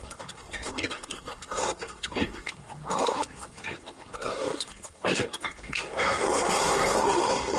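Close-up eating sounds: small lip smacks and wet clicks of chewing. About five and a half seconds in comes a long slurp of fish curry broth sipped from a glass bowl, lasting about two seconds.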